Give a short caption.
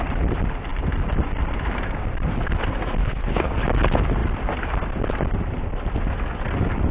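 Loud wind buffeting on a helmet-mounted camera while riding a mountain bike fast down a rough dirt trail, with a deep rumble and many small rattles and clicks from the bike and helmet over the bumps.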